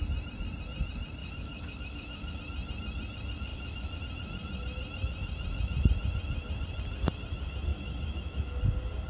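Class 350 Desiro electric multiple unit pulling away from the platform: a steady, wavering high electrical whine over a low rumble, with a couple of short knocks about six and seven seconds in.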